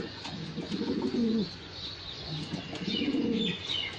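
Spike Jack pigeons cooing: three rolling, warbling coo phrases, one right at the start, one about a second in and one near the end.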